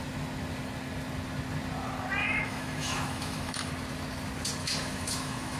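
A few light clicks and taps of reel parts being handled: the greased spool, brush and side plate. They are preceded about one and a half seconds in by a short, faint pitched cry.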